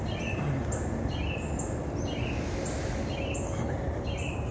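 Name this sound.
bird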